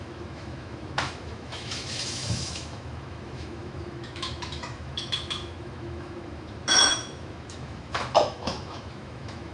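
Dishes and cutlery being handled on a kitchen counter: scattered knocks and clinks, a brief hiss about one and a half seconds in, and one loud ringing clink of a dish about six and a half seconds in, over a faint steady hum.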